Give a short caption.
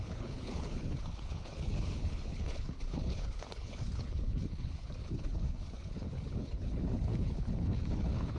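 Wind buffeting an action camera's microphone on a mountain bike riding at speed, with the tyres rolling over dry fallen leaves and forest floor.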